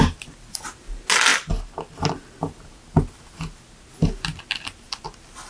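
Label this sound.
LEGO bricks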